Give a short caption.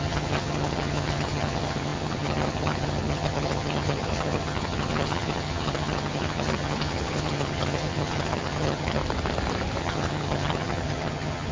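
Steady rain falling on pavement and street, with a dense patter of fine raindrop ticks.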